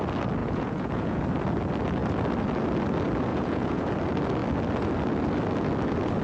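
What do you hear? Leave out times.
Wind rushing over the microphone of a motorboat under way, blended with the boat's engine and water noise into one loud, steady rush.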